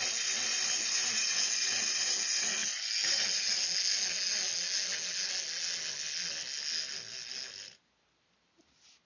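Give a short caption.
Small plastic wind-up walking toy.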